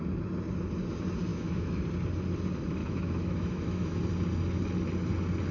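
Kubota DC-105X combine harvester running as it cuts rice: a steady diesel engine drone that grows a little louder.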